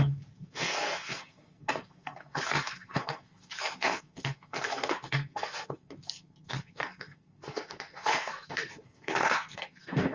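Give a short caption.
Upper Deck SP Authentic hockey card box and its card packs being torn open by hand: a run of irregular rustling, crinkling and tearing of cardboard and pack wrappers, with short pauses between rips.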